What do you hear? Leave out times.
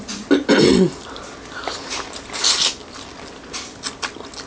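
Close-miked biting and chewing of sauce-dipped corn on the cob: irregular crisp crunches as kernels are bitten off the cob, with chewing between bites.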